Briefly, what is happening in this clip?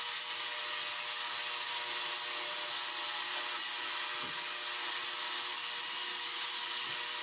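Ultrasonic cleaner running with carburetor parts in its bath: a steady high hiss with several faint steady tones.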